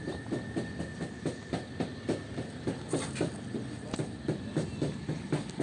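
Hooves clopping in a steady walking rhythm, about four strikes a second.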